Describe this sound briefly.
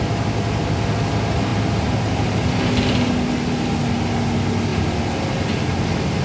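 Cabin sound of a 2012 Gillig Advantage low-floor transit bus under way.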